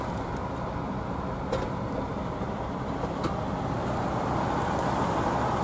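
Steady engine and road rumble of slow-moving traffic that includes fire apparatus, heard from inside a car, with a couple of faint ticks.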